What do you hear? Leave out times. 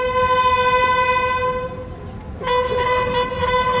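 Bugles sounding a ceremonial salute call.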